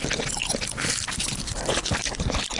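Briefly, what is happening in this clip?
A person eating close to the microphone: continuous crunching and chewing, a dense run of small crackles, louder in a few stretches.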